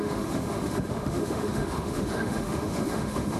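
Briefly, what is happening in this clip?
Steam traction engine standing with its fire opened up to raise steam pressure: a steady, fast, even mechanical clatter over a hiss.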